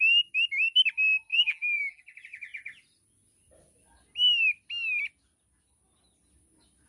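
Thick-billed heleia (opior paruh tebal) singing: a run of loud, arched whistled notes about two a second that ends in a fast rattling trill about two and a half seconds in. After a short pause, two more whistles come near the middle.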